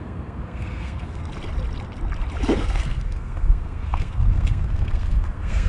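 A hooked trout splashing at the surface a few times as it is played in close to the bank, the clearest splash about two and a half seconds in and more near the end as the landing net goes in. A steady low rumble on the microphone runs underneath.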